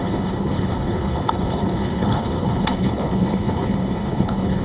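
Steady low hum over a faint hiss, broken by two sharp clicks: a small one near one and a half seconds in and a louder one about two and a half seconds in.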